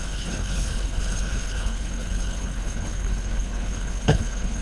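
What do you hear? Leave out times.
Boat engine running, a steady low drone.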